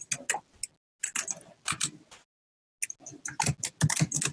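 Computer keyboard keystrokes: a few scattered taps, a pause, then a quick run of typing near the end.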